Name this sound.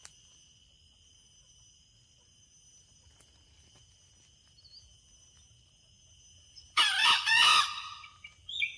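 rooster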